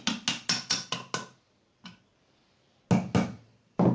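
Plastic-faced mallet tapping the aluminium crankcase of a Bajaj CT 100 engine to work the split case halves apart. A quick run of about seven sharp taps comes in the first second and a half, then two louder knocks about three seconds in.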